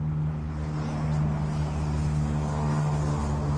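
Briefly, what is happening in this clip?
A vehicle passing by.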